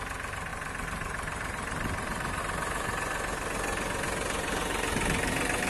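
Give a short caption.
Farmtrac tractor's diesel engine running steadily, growing louder as the tractor drives up and passes close by.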